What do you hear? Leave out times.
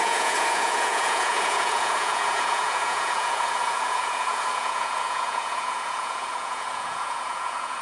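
Siemens-built EMU electric local train running past close by and moving away, with dense rolling noise and an electric traction whine of several tones that shift slowly in pitch.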